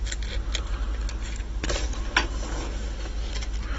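Small scissors snipping through a doubled sheet of foam-backed metallic flash material: a string of faint, irregular short clicks, the sharpest about two seconds in. A steady low hum lies underneath.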